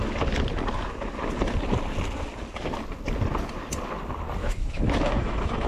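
Wind rushing over the microphone on a fast mountain-bike descent, with tyres running over dirt and a steady patter of clicks and knocks from the bike rattling over the trail.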